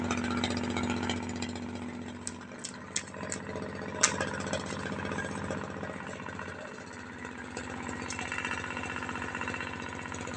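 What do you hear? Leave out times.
A steady machine hum, like an idling engine, runs throughout.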